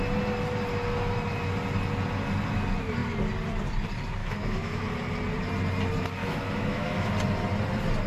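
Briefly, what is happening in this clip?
JCB backhoe loader's diesel engine running steadily, heard from inside the cab.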